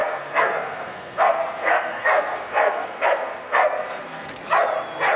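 A dog barking over and over in a steady run, about two barks a second.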